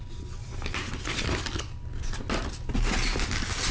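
Plastic bubble wrap and padded mailers crinkling and rustling as they are handled, with scattered small clicks; the rustling grows louder over the last second or so.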